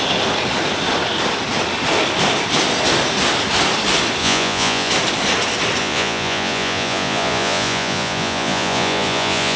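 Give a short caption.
GE ES44AH diesel locomotive passing close by.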